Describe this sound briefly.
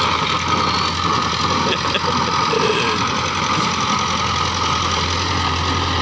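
TAFE 5900 DI tractor's diesel engine running steadily under load while it drives a rear-mounted rotary tiller through the soil.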